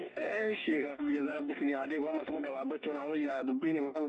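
A man's voice speaking continuously, without pause.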